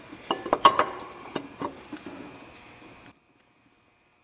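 A few sharp metal knocks and clinks as the old engine water pump is tapped loose and worked off its mounting, the loudest about a second in. The sound then drops out to dead silence for about a second near the end.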